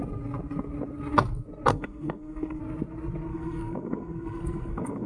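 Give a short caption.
Engwe Engine Pro e-bike riding.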